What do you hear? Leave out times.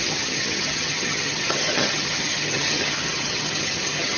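Meat and vegetables with freshly added shredded cabbage stir-frying in a frying pan, a steady sizzle throughout. A wooden spatula scrapes and gives a few soft knocks against the pan as the food is turned.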